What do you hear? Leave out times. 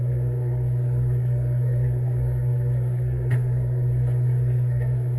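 Fishing boat's engine running steadily: an even low hum with a regular pulsing throb beneath it, picked up through the hull. A few faint knocks sound now and then.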